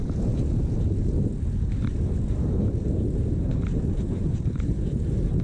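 Wind buffeting the microphone of a handlebar camera on a moving bicycle: a steady low rumble, with a few faint ticks.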